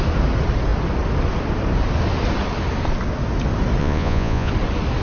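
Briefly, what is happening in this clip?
Heavy surf breaking and washing over a rocky shore in a steady rush, with wind rumbling on the microphone.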